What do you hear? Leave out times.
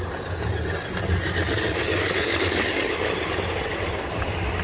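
Model train of Stanier Jubilee and Black Five locomotives running on carpet-laid track.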